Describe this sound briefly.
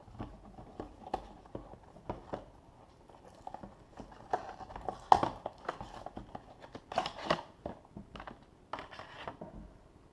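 Cardboard retail box and plastic insert tray of a Lightning cable being opened by hand: scattered clicks, taps and rustles of card and plastic.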